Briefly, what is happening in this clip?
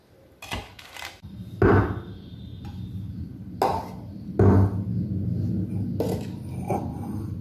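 A steel spoon clinking against a small stainless steel bowl as tomato chutney is spooned in.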